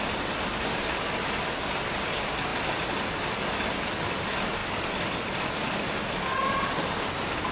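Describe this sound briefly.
Heavy rain falling steadily.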